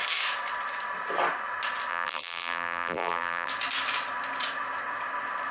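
Steel bolts clinking and tapping against the aluminium Pro-Cruise freewheel adapter and the tabletop as they are picked up and pushed through its holes: several separate light metallic clicks.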